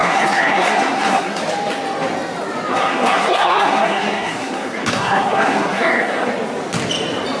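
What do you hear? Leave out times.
Basketball dribbling and bouncing on a hardwood gym floor during play, amid shouting players and spectators in an echoing gymnasium.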